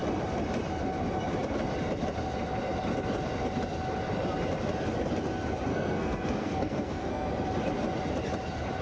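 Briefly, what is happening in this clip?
A KRL Commuter Line electric train passes over a level crossing.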